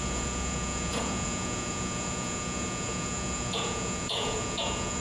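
Steady electrical hum, with a few light clicks from handling a small steel piece and a marker: one about a second in and three close together near the end.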